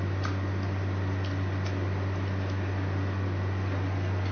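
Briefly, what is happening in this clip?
Steady low mechanical hum, unchanging throughout, with a few faint clicks as hands work the marinated meat into the lined pot.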